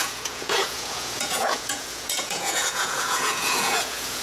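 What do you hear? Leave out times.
Plastic spatula scraping and stirring scrambled eggs with cactus flowers around a small nonstick frying pan, over the steady sizzle of the eggs frying. The strokes come irregularly.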